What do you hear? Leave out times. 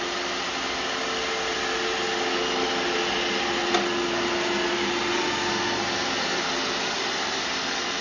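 iRobot Roomba e5 robot vacuum running on a hard wooden floor.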